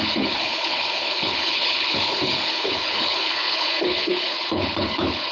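Wooden spoon stirring a pot of dal and potatoes, knocking and scraping against the pot again and again, with a quick run of louder knocks near the end, over a steady sizzling hiss of the simmering curry.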